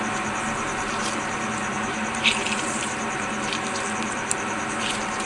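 Hand mixing damp flattened rice in a steel bowl: soft rustling with a few brief louder scrapes around the middle, over a faint steady high chirping of insects.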